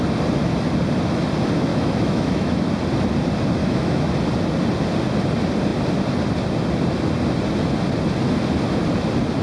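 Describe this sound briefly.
Small waterfall with water cascading and splashing over large boulders: a steady, unbroken rushing.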